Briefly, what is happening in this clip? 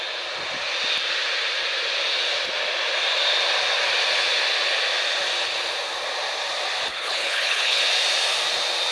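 Boeing 787-8's Rolls-Royce Trent 1000 jet engines running at taxi power as the airliner taxis.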